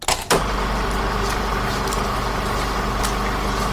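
A motor vehicle engine idling steadily, after two sharp clicks in the first half second.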